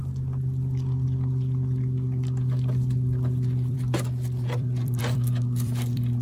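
A goat moving over dry dirt and twigs and nosing a fallen branch, making a few sharp clicks and crunches in the second half, over a steady low hum.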